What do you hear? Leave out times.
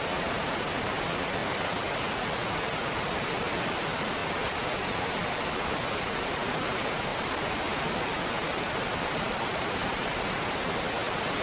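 Stream water cascading over boulders in a small waterfall: a steady, unbroken rush.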